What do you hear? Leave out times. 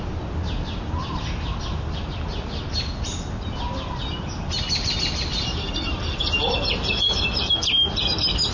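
Songbird singing.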